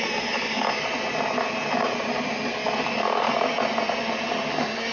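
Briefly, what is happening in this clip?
Electric hand mixer running steadily, its beaters churning through the stringy pulp and seeds inside a hollow pumpkin, with irregular clacks throughout.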